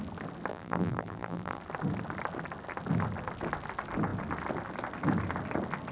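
A squad of soldiers marching in step on a paved street: boot strikes as many sharp taps, with a heavier thud about once a second.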